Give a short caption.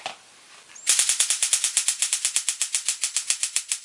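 Stun gun arcing into a small pile of black powder on a metal plate.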